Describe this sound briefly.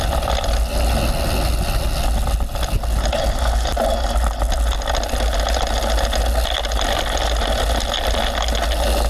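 Mountain bike riding downhill on a dirt and gravel trail, heard from a camera on the bike: wind buffeting the microphone in a heavy low rumble, tyre noise, and the bike rattling and clicking over stones and bumps.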